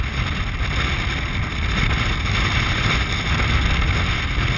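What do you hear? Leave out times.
Land yacht under sail on a dry lake bed.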